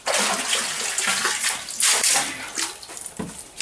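Water pouring and splashing at a well with a wooden windlass. It starts about a quarter second in, gushes loudest about two seconds in, and dies down near the end.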